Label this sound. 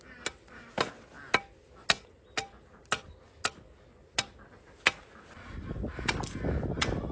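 machete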